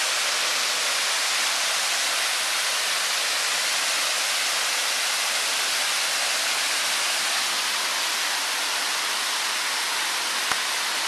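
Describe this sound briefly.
Waterfall rushing.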